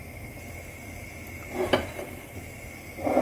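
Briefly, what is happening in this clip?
Spatula and frying pan clatter.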